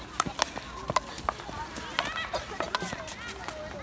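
Field hockey sticks tapping a ball on artificial turf during dribbling: irregular sharp clicks, with distant children's voices chattering behind them.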